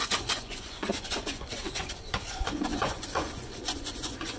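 Steel mason's trowel scraping and tapping wet cement mortar against a brick wall: a run of irregular sharp scrapes and clicks, the loudest a little past three seconds in.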